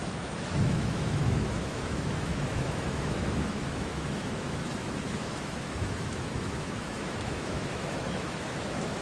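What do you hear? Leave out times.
Heavy rain falling steadily with rolls of thunder.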